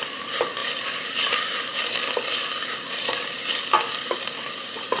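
Diced onion sizzling in olive oil in a stainless steel sauce pot while a wooden spoon stirs it, with a few light clicks. The steady sizzle is the sign that the pot is hot enough to sauté the onion soft without browning it.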